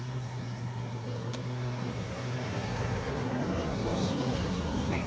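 A road vehicle approaching and passing close by, its engine and tyre noise growing steadily louder.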